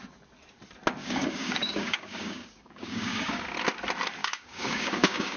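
Metal sockets and tools clattering and sliding in a steel tool chest drawer, in three stretches of rattling with sharp clicks.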